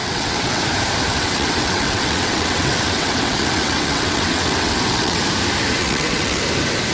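Fast mountain river rushing over rocks, a steady, unbroken rush of white water.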